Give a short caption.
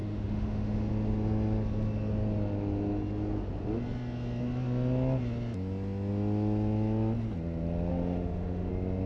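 BMW R nineT's 1170 cc air/oil-cooled boxer twin engine under way, its revs climbing and dropping back over and over, with a few sharp jumps in pitch.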